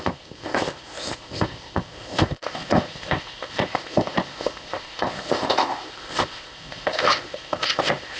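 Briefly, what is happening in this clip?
Knife cutting tomatoes into wedges on a thick round wooden chopping board.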